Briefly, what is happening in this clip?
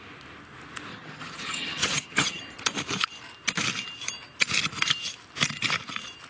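A small hand hoe-cultivator digging into gravelly, stony soil.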